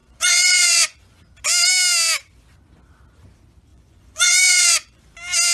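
Baby goat kid bleating loudly: four high, quavering cries of well under a second each, in two pairs with a pause of about two seconds between them.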